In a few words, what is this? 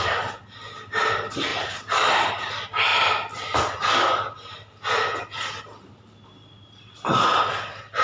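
breathing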